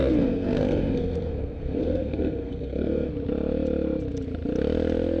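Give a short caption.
Engine of a small off-road vehicle riding a dirt trail, its pitch rising and falling again and again as the throttle is opened and eased off.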